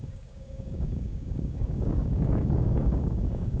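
A low, steady rumble on the microphone. It dips briefly about half a second in, then builds back up and holds.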